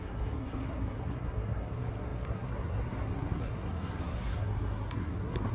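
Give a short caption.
Steady rushing of river water.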